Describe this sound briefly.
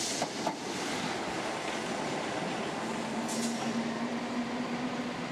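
A Thameslink electric multiple unit running along a station platform.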